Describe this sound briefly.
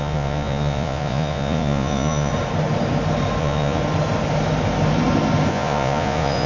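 Diesel switcher locomotives of a slow slab train approaching and passing; the engine rumble grows steadily louder.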